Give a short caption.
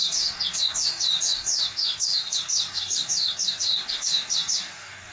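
Japanese white-eye singing: two long, rapid, twittering warbles of high notes.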